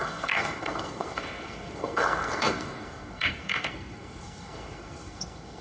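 Snooker cue and balls clicking: sharp single knocks of the cue tip on the cue ball and of ball on ball, about half a second in, about two and a half seconds in (the loudest), and a quick pair near three and a half seconds in.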